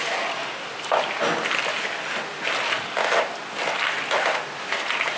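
A spoon stirring and tossing boiled macaroni, potato cubes and chopped vegetables in a blue plastic bowl, in repeated short scraping strokes about two a second.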